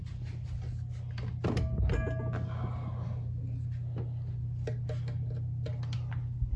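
Light clicks and knocks of small objects being handled and set down on a wooden nightstand, with a thump about two seconds in and a brief high tone just after, over a steady low hum.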